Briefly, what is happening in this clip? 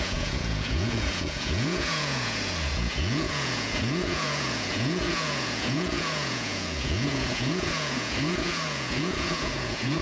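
Porsche 911 Turbo S (992) twin-turbo 3.7-litre flat-six firing up and idling steadily, heard at the tailpipes.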